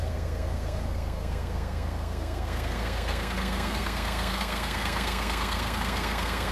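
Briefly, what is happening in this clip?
DAF CF 85.400 truck's straight-six diesel engine idling steadily.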